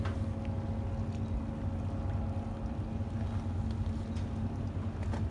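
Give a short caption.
Lake freighters' engines droning across the harbour water: a steady low rumble with a faint even hum above it.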